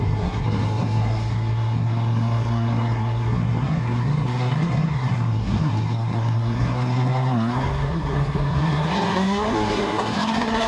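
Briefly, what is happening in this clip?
Race car's engine heard from inside its stripped cabin during a speedway heat.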